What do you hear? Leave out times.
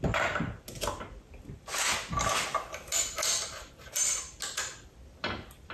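Irregular metallic clicks and clinks, in small clusters, from steel transmission parts as a helical sixth gear is slid onto the input shaft by hand and turned to seat against its synchro ring.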